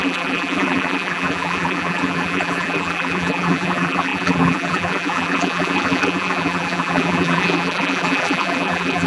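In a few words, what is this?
ambience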